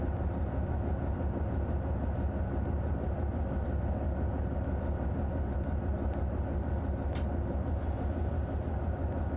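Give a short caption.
GE C44AC (AC4400CW) locomotive's diesel engine running steadily under power, a loud, even low hum with no change in pitch.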